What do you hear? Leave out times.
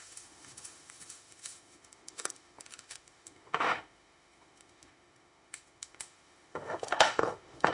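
Hands handling fly-tying materials at the vise.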